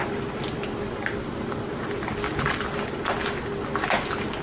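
A plastic-wrapped package being handled on a table: a few light clicks and soft crinkles over a faint steady hum.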